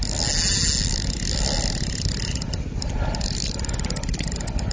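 Fishing reel's drag clicking in a rapid run as a hooked catfish pulls line off against it, loudest in the first second or so.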